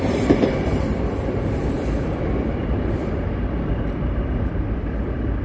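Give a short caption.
Metro train of blue-and-white cars passing on open track, its wheels rumbling and clattering over the rails with some wheel squeal.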